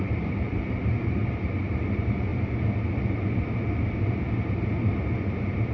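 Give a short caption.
Steady drone of a moving vehicle, unbroken for the whole stretch, with a faint constant hum running through it.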